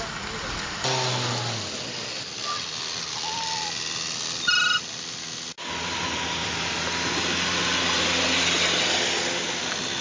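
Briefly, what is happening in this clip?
Motorcycle ride on a rough, muddy road: the engine runs under heavy wind and road noise as trucks pass close by.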